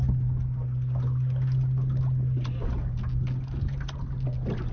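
Electric trolling motor humming steadily at one pitch, with scattered light clicks and taps and a low rumble underneath.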